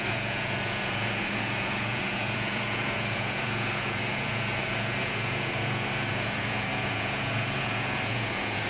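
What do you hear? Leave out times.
Speedboat engine running steadily at speed, with the rush of wind and churning water as the hull moves.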